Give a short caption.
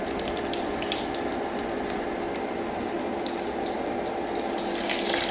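Battered small-shrimp fritters sizzling and crackling in hot oil in a frying pan, the frying almost done.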